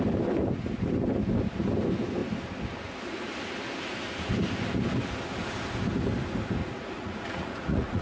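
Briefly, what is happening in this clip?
Bora wind gusting hard against the microphone.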